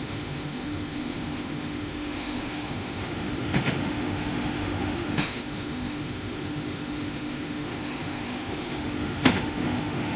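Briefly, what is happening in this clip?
Industrial sanding machine running with a steady hum and hiss, broken by a handful of sharp knocks.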